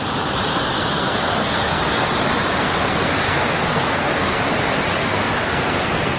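Small waterfall on a rocky river cascading over ledges: a steady, even rush of water.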